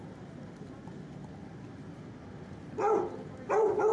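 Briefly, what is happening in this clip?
A dog barking in repeated bursts of a few short barks.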